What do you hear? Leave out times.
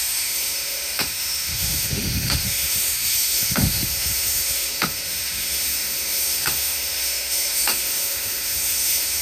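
Steel knocks from a John Deere 410 loader's hydraulic cylinder as its rod is yanked outward as a slide hammer.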